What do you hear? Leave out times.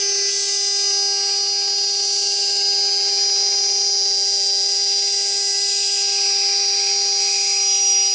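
CNC router spindle running with a steady high-pitched whine as the bit cuts into a 2.5 cm thick wooden board.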